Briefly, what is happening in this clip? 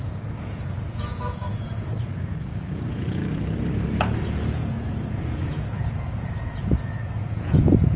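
Steady low rumble of vehicle engines and street traffic.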